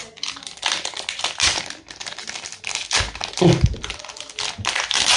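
Plastic foil wrapper of a Pokémon booster pack crinkling and crackling irregularly as it is handled close to the microphone.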